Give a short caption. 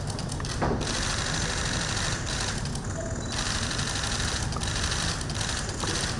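Press camera shutters clicking in rapid, irregular bursts over a low murmur of voices in a room.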